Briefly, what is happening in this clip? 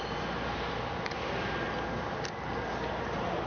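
Metal clicks and clinks of a hydraulic hose quick-connect coupler being fitted to a swage press head, over a steady loud machine noise.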